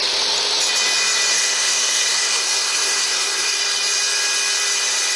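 Handheld angle grinder with a cutting disc sawing into a block of marble: a steady, high motor whine with the hiss of the disc grinding through the stone, which grows brighter about a second in as the disc bites deeper.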